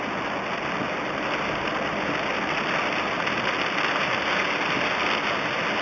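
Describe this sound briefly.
Heavy rain falling on a car's roof and windshield, heard from inside the car as a steady hiss.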